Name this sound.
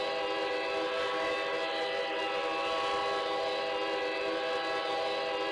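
goal horn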